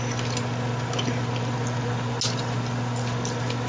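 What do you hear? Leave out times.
A person chewing food with her mouth closed.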